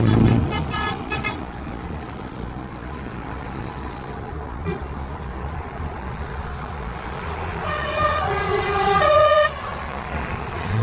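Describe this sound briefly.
Arriving lorries passing on the road and sounding their horns over steady engine and traffic noise.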